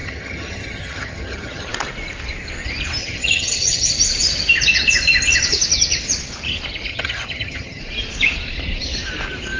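Wild songbirds singing: rapid high trilled phrases from about three to seven seconds in, over a faint steady background hiss. A single click about two seconds in.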